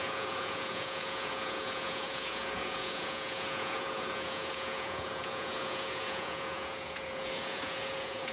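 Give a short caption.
Craftsman vacuum running steadily with a constant motor whine, its floor tool drawn back and forth over carpet so the suction noise swells and fades with each stroke.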